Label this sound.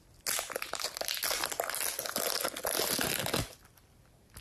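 plastic packet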